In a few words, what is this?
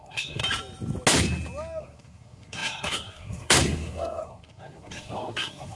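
mortar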